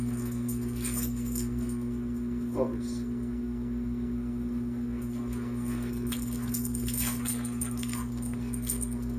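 A steady electrical hum runs under everything, with a dog's collar tags jingling now and then as it moves on its leash. One brief vocal sound comes about two and a half seconds in.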